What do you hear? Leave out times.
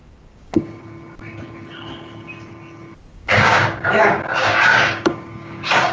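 An open microphone on a video call.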